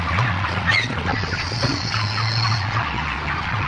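A large flock of five-week-old broiler chickens clucking and peeping all together, many short calls overlapping, over a steady low hum.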